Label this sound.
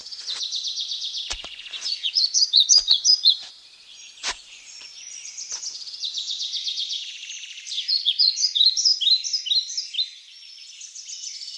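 bird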